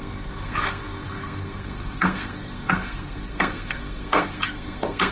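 Kitchen knife cutting cheese into cubes on a plastic cutting board: a soft scrape, then from about halfway a run of short, sharp taps of the blade hitting the board, roughly two a second.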